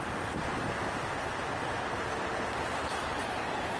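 Steady outdoor background noise, a low rumble with no distinct events.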